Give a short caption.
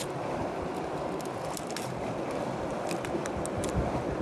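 Metal tweezers clicking and scraping against gooseneck barnacle shells, in many short sharp clicks and crackles spread through the whole stretch, over a steady low rushing noise.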